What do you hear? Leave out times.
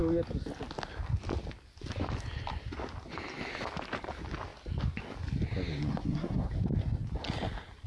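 Footsteps on loose stones and gravel along a rocky trail, a steady run of short crunches with some faint talk.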